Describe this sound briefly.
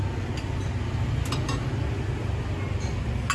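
Serving spoons and ladles clinking against glass topping bowls as dessert toppings are scooped into a cup: several sharp clinks.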